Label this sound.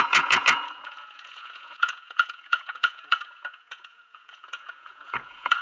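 paintball marker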